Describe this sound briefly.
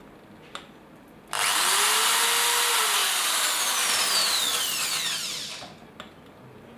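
Electric drill boring into a smartphone's glass screen and metal body.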